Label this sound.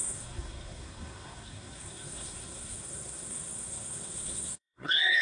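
horse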